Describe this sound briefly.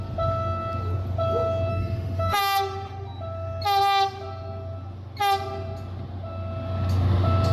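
A Philippine National Railways diesel locomotive sounds its horn in five short blasts as it approaches the crossing.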